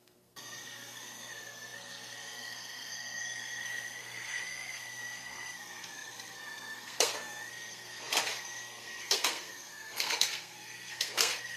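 Battery-powered toy vacuum cleaner running, a steady whirring hum with a slightly wobbling whine that switches on about half a second in. In the second half, several short clattering bursts come as it is pushed over the rug.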